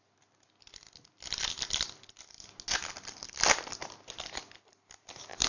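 Foil trading-card pack being torn open by hand, its wrapper crinkling and tearing in a run of rustles that starts about one and a half seconds in, with several louder tears along the way.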